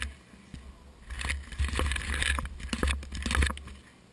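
Rustling and knocking close to the action camera, like handling or contact noise: a low rumble with scraping from about one and a half seconds in to about four seconds, broken by several sharp clicks.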